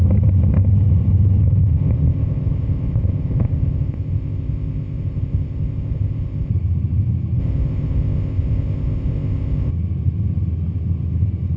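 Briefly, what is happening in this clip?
The T-27 Tucano's PT6A turboprop engine and propeller run as a steady low drone with a rapid flutter during the ground roll and taxi.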